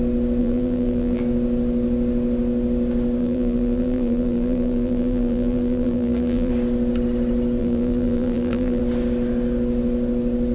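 A steady background hum made of a few fixed tones, with a few faint ticks.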